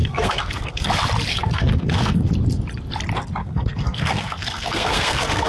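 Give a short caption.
A hooked common carp of about 15 lb thrashing at the surface as it is drawn over the landing net.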